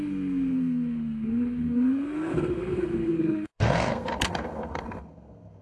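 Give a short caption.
Land Rover Defender V8 revved repeatedly while standing still through an aftermarket exhaust, the note rising and falling with each blip of the throttle.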